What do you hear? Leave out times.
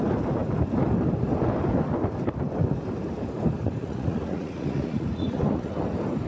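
Wind buffeting the microphone and road rush from a moving motorcycle, a loud, steady, rough noise with no clear engine note.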